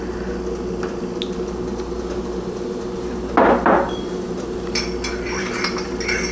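Two sharp clinks of china about three and a half seconds in, a third of a second apart. From about four and a half seconds in, a metal spoon ticks lightly and quickly against the inside of a ceramic mug as it stirs in cream, over a faint steady hum.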